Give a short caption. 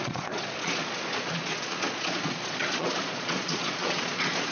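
Heavy rain mixed with hail falling in a thunderstorm.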